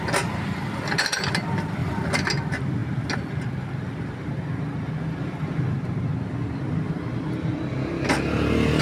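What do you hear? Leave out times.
Steady street traffic rumble.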